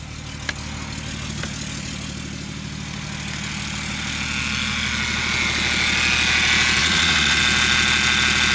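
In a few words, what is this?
diesel engine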